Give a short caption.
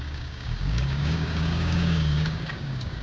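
Six-wheel dump truck's diesel engine running while its tipper bed is hoisted to dump soil.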